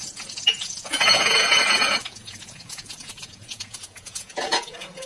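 Mustard seeds dropped into hot oil in a kadhai with frying dried red chillies sizzle loudly for about a second, then crackle in scattered pops as the seeds splutter. A metal lid clatters onto the pan near the end.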